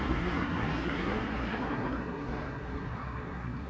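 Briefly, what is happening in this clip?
Road traffic noise.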